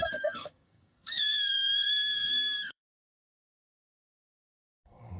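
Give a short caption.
A kitten screaming.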